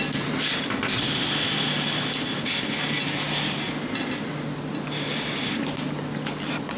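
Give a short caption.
Light handling noise.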